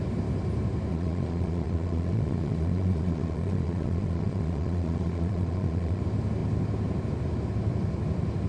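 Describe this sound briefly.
Heard from inside the cabin of a 2010 NABI 416.15 (40-SFW) transit bus: its Cummins ISL9 inline-six diesel engine running in a steady, unbroken drone.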